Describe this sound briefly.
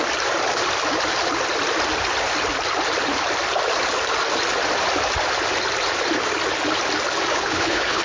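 Water of a small stream rushing and gurgling steadily through a breach in a beaver dam. Now and then there are splashes and knocks as sticks are raked out of the dam and the wader moves through the water.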